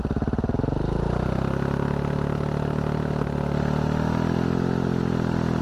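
Husqvarna 701's single-cylinder four-stroke engine revved up from idle and held steady at about 5,000 rpm through a Wings exhaust with the baffle removed, then let fall back toward idle at the end. The test reads about 104 dB.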